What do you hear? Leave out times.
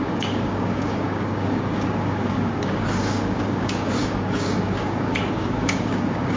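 Eating by hand: fingers mixing rice and vegetables on a ceramic plate, with a handful of sharp clicks and smacks scattered through, over a steady low hum.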